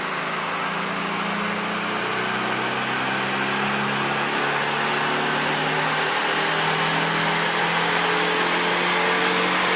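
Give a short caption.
Porsche 718 Boxster S turbocharged flat-four with an Armytrix valvetronic exhaust, running on a chassis dyno.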